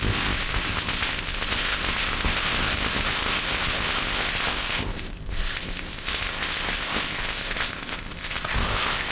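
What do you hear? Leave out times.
A sheet of many layers of dried paint being peeled slowly off plastic close to the microphone: a dense, unbroken run of small crackles and tearing, interrupted by a few short pauses.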